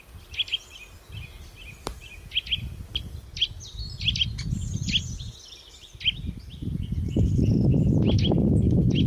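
Birds giving short, sharp chirps again and again, with a single sharp tap about two seconds in. A low rumble comes and goes, and grows loudest in the second half.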